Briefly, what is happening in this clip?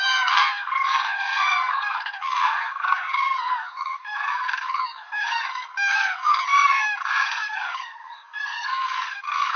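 A large flock of common cranes calling, many loud trumpeting calls overlapping in a dense, continuous chorus.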